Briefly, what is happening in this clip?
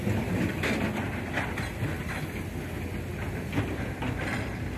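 Heavy diesel machinery running steadily: excavators working rock at a riverbank, with scattered knocks and clatter over a low engine rumble.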